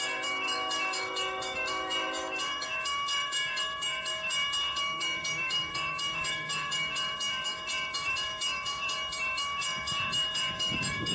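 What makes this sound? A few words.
train horn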